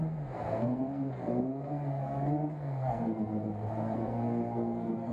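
Lada Niva's engine revving under load as the car ploughs through deep mud, the engine note falling and rising again several times.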